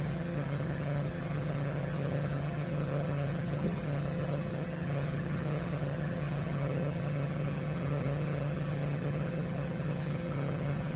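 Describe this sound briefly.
Steady mechanical hum of laboratory machinery with a constant tone in it.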